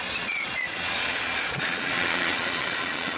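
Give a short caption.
VIA Rail passenger train led by a GE Genesis locomotive passing on a curve, its wheels squealing against the rails in several high, steady tones.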